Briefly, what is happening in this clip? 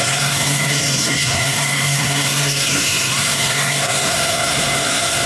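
Table saw running with a steady whine that dips a little in pitch now and then as thin wooden strips are fed through the blade.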